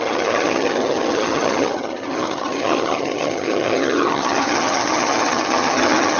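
Side-loader garbage truck running, its engine and hydraulics giving a continuous dense noise with a faint steady whine.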